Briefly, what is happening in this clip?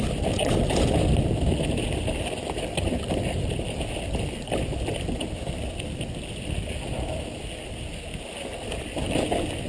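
Wind buffeting a helmet-mounted camera's microphone and mountain-bike tyres rolling over a dry, rocky dirt trail on a fast descent, with scattered knocks and rattles from the bike over rocks.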